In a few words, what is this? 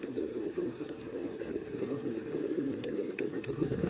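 scuba bubbles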